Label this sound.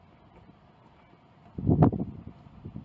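wind noise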